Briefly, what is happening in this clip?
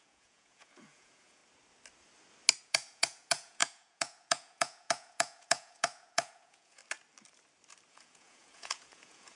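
Hammer striking a chisel to cut a chaga conk off a birch trunk.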